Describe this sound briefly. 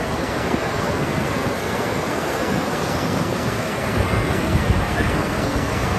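Ocean surf breaking and washing below a pier, a steady rushing noise.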